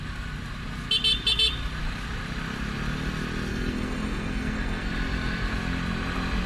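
Sport motorcycle engine running with wind rumble, its pitch rising gradually as the bike speeds up from about three seconds in. About a second in, a horn gives a quick run of short toots.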